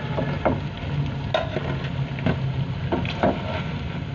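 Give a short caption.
Batter-coated idli pieces deep-frying in hot oil in a kadai, a steady sizzle. A metal skimmer clinks against the pan now and then as the golden-fried pieces are scooped out.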